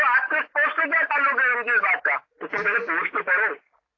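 Speech only: a person talking in two stretches with a short pause about two and a half seconds in, the voice cut off above the middle range as in a phone or voice-chat recording.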